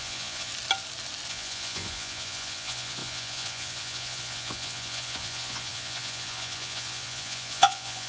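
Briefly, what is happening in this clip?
Water at a rolling boil in an enamelled pot, a steady bubbling hiss, with a metal slotted spoon scraping and clinking against the pot as pieces are lifted out. Three sharp clinks.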